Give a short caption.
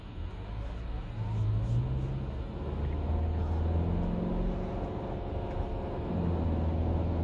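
Inside the cabin of a 2021 Toyota Sienna hybrid minivan pulling away from a stop: a faint rising whine.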